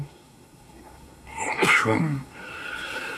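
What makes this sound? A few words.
cough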